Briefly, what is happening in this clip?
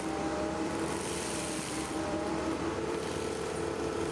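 An FAE SCM excavator-mounted stump cutter grinding into a tree stump: a loud, steady machine noise with a constant hum, its pitch repeatedly dipping and rising again as the cutter works through the wood.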